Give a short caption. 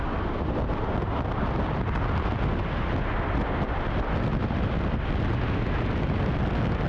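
Freefall wind rushing over the microphone during a skydive: a loud, steady, unbroken rush of air.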